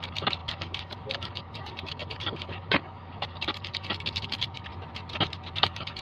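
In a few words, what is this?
hand tool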